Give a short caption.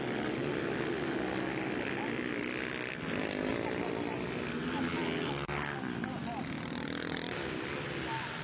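Several dirt bike engines running at race speed, rising and falling as the riders accelerate and back off, with a commentator's voice over them.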